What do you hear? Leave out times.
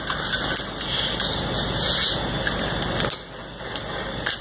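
Snap-off craft knife blade cutting through paper: a steady run of short, irregular scratchy ticks and clicks as the blade works along the contours.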